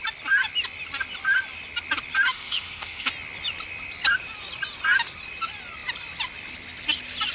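Grassland birds calling in alarm: many short sharp chirps and harsh clicks at irregular intervals, over a steady high-pitched whine.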